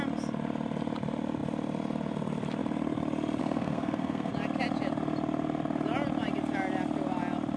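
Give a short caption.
Single-seat gyrocopter's engine running steadily at low speed.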